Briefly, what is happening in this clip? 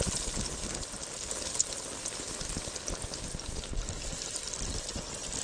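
Chicken pieces frying in hot oil: a steady crackling sizzle over a low rumble.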